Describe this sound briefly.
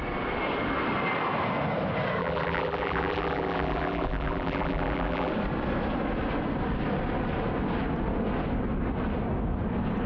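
Twin-engine jet airliner at takeoff power climbing out: a loud, steady jet roar with a high fan whine that slides down in pitch as the jet passes.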